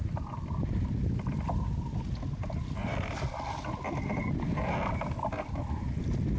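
Wind buffeting the microphone as a low, steady rumble, with choppy sea slapping and splashing against a small open boat's hull. There are two louder splashy stretches, about three and five seconds in.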